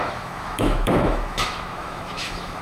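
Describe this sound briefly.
A steel Allen wrench knocking and clinking against the cast-iron body of a Wilton bullet vise as it is worked down into a bore. There are about five separate sharp knocks, with a low steady hum underneath.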